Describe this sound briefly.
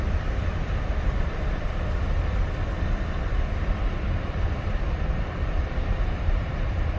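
Steady low rumble of the 366 m container ship COSCO England passing close by, from its engine and propeller wash.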